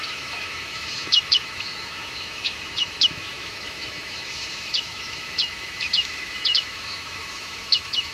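Bearded reedlings calling: short, high 'ping' contact calls, many given in quick pairs, about a dozen spread irregularly, over a steady background hiss.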